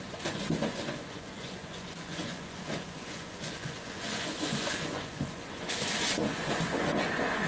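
Wrapping paper and ribbon rustling as a gift-wrapped shoe box is unwrapped, with a few light knocks of the cardboard box being handled. The rustling grows busier in the second half.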